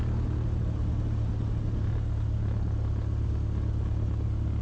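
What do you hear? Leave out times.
Piston engine and propeller of a single-engine light aircraft running at low taxi power, heard from inside the cockpit as a loud, steady drone.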